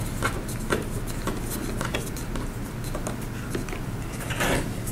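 Screwdriver turning a small screw out of a Monroe Model K mechanical calculator's metal frame: light clicks and ticks of metal on metal about every half second, with a longer scrape near the end.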